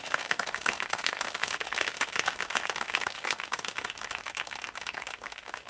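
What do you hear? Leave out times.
A small audience applauding.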